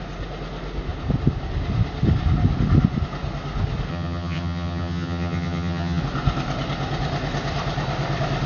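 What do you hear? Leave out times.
Indian Railways WDM-3A diesel locomotive hauling a passenger train past, its ALCO engine running with a steady low throb.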